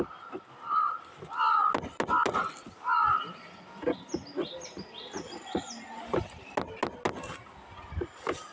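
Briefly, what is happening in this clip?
Small hammer tapping the plastic handle of a screwdriver used as a chisel, driving its blade into a hard surface: sharp taps in quick clusters of several strikes with short pauses between.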